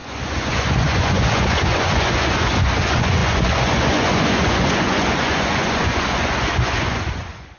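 Rushing water and surf: the roar of a river running into breaking sea waves, a steady rush with an uneven low rumble beneath. It fades in over the first second and fades out just before the end.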